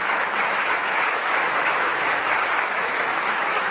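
Audience applauding steadily, a dense, even clapping that does not let up.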